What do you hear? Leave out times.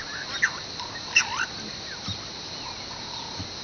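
Savanna ambience: a steady high insect drone with scattered short bird calls and chirps.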